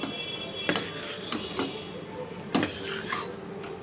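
Steel spoon stirring boiling milk in a stainless steel saucepan, clinking against the pan several times over a steady low hiss.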